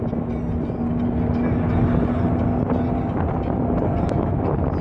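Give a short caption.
Steady running noise of a moving vehicle heard from on board: engine hum with road and wind noise, unbroken throughout.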